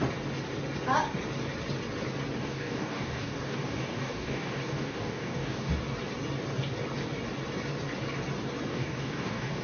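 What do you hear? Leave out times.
Water from a tap running steadily into a bathtub, with a few small knocks and splashes.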